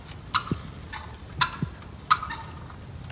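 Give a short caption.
Turkey calling: about a dozen short, sharp calls, irregularly spaced.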